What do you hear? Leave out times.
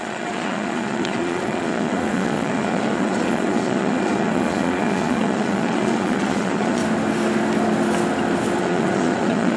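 Steady machine hum with a few held tones from a 115-series electric train standing at the platform with its equipment running.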